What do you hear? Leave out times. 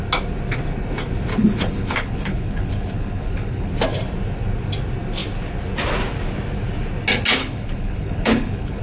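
Irregular small clicks and clinks of a screwdriver and metal parts being handled as mounting screws are removed and a metal printhead upright is lifted off and set down.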